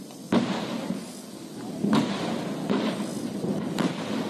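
A series of rock-blasting explosions on a hillside: a sudden loud blast about half a second in, another about two seconds in, and smaller sharp reports near three and four seconds, with noise carrying on between them.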